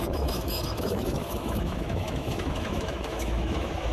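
Heavy diesel engine of earth-moving machinery running steadily with a low rumble.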